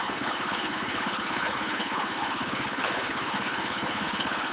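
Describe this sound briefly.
Portable bandsaw sawmill's small gas engine running steadily, not under cutting load.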